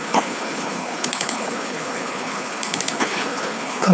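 Computer keyboard keys clicking in two short quick bursts of about four keystrokes each, one a little after a second in and the other near three seconds, over faint room hiss.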